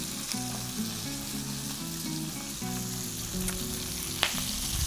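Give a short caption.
Shell-on shrimp frying in hot olive oil in a skillet: a steady sizzle, with a few sharp clicks.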